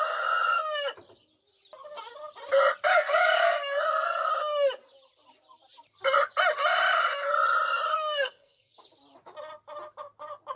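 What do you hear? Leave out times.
Rooster crowing over and over.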